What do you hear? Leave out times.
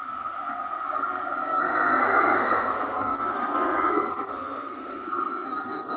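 BOGESTRA low-floor tram rolling past close by on street track, with a steady whine over the running noise.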